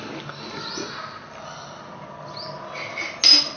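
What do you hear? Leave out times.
Steel ladle stirring a pot of boiling crab rasam.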